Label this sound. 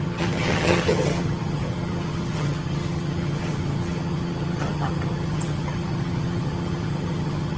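machinery hum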